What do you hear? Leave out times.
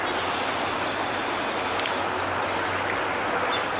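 Steady rush of running river water. A few short, high bird calls come over it at intervals.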